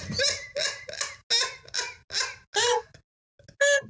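A person laughing in a run of short bursts, about three a second, that stops about three seconds in.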